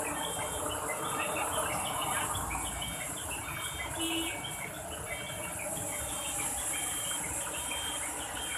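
High, short chirps repeating many times over a steady rushing outdoor background.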